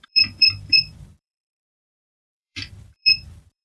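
Hot air rework station beeping as its buttons are pressed to set the temperature: three short, high beeps about a quarter second apart, a faint click, then one more beep.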